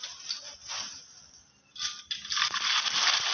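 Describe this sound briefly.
Dried sotanghon glass noodles deep-frying in hot oil in a wok.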